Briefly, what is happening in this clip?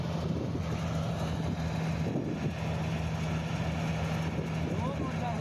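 New Holland combine harvester running while it cuts standing wheat.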